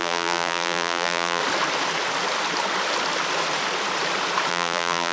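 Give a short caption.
Shallow rocky mountain stream flowing over stones, a steady rushing.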